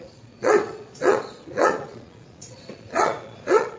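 A dog barking repeatedly: five short barks about half a second apart, with a pause of about a second in the middle.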